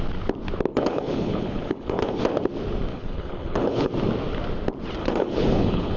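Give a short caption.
Geisha Pyrorebels 'Wild Geisha' consumer fireworks cake (multi-shot battery) firing.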